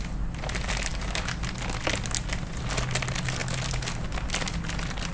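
Thin plastic bag crinkling and crackling as hands squeeze and knead clumped light brown sugar out of it into a plastic tub, with an irregular run of small crackles throughout.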